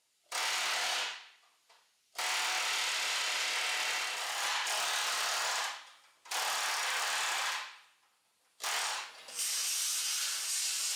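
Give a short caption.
A metal-cutting power tool cutting through the steel core support of a wrecked Mustang GT in repeated bursts with a loud hiss.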